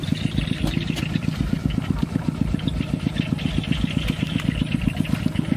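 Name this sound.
engine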